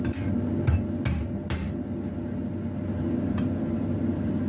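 A knife striking lemongrass stalks on a wooden cutting board to bruise them: four sharp thuds in the first two seconds and a lighter one past the middle, over a steady low hum.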